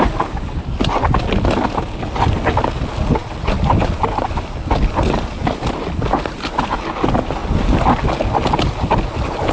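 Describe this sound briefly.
Mountain bike being ridden over rough, rocky trail: a continuous irregular clatter of tyres on dirt and stones, with the chain and frame rattling.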